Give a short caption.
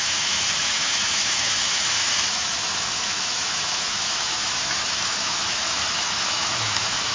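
Charolais minced-beef patties sizzling in a non-stick frying pan.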